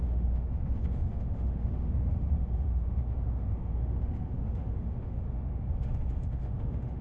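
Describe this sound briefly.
DAF CF 450 truck's six-cylinder diesel engine and tyre noise heard from inside the cab while driving, a steady low rumble.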